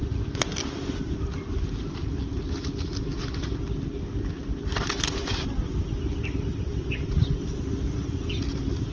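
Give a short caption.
Grass and plant stems being handled and snapped by hand, with several short crackling rustles over a low steady outdoor background and a few faint chirps.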